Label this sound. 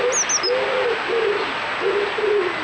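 pigeon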